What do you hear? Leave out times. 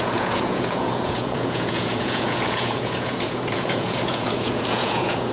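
Pen scratching on paper in many short, quick strokes, over a steady low hum.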